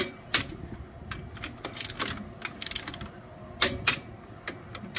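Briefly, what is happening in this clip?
Torque wrench tightening the rear hub nuts of a Ford Transit in a star pattern: a run of sharp metallic clicks and clinks of the wrench and socket on the nuts.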